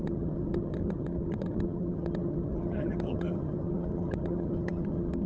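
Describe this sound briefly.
Steady rush of wind and tyre noise on the microphone of a handlebar-mounted action camera while a road bike rides at speed on asphalt, with clusters of faint clicks in places.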